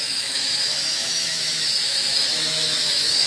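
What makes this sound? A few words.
drone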